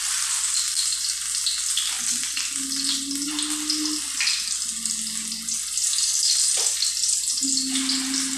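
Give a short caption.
Pork meatballs deep-frying in oil in a steel wok.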